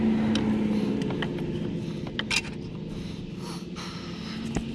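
A few sharp metal clicks and scrapes as the inner end of a replacement CV axle is worked onto the intermediate shaft by hand, the loudest pair about two and a half seconds in. A steady low hum runs underneath.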